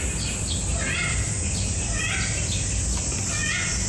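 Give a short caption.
Summer outdoor ambience: insects keep up a steady high-pitched drone.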